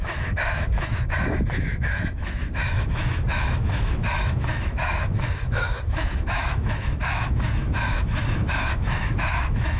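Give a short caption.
A runner panting hard at tempo pace.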